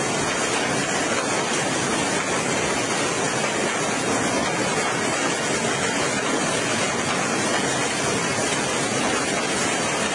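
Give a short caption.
Heavy rain pouring steadily as a dense hiss.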